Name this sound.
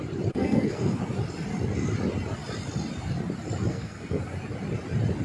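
wind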